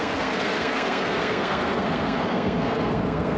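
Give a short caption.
Steady jet engine noise from a formation of fighter jets flying an aerobatic display overhead.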